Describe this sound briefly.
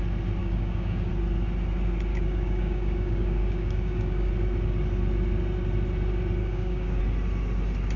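Fendt 716 Vario tractor's six-cylinder diesel engine running steadily, heard from inside the cab.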